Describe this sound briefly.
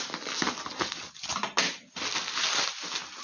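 Bubble wrap crinkling and rustling in a run of irregular crackles as it is cut and pulled off a plastic shoe box.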